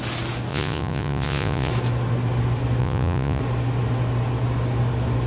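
Tissue paper rustling and crinkling for about the first two seconds as a sneaker is unwrapped and lifted out of its shoebox, over a steady low hum.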